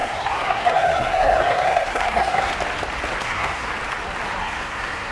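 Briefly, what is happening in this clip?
Concert hall audience applauding steadily.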